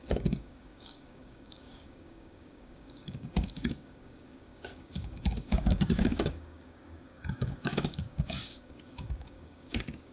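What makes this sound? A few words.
computer keyboard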